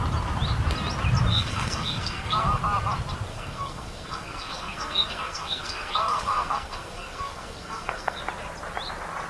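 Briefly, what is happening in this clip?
Countryside ambience of waterfowl honking in repeated calls.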